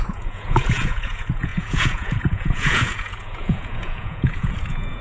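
Water sloshing and splashing in shallow surf, with scattered knocks and gurgles, as a sand scoop digs out a metal detector target. Two louder splashes come a little past the middle.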